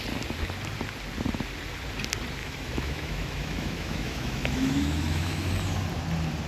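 A sharp knock of the phone being handled at the start, then light rain with a low vehicle engine rumble that builds from about three seconds in.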